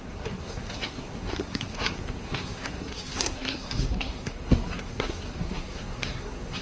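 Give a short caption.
A person chewing a bite of crisp-breaded boneless chicken thigh close to the microphone: a run of small, faint crunches.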